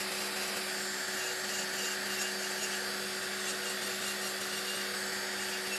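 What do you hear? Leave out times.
Electric nail drill running steadily with a motor hum, its bit grinding gel off a fingernail in a fill-in nail removal.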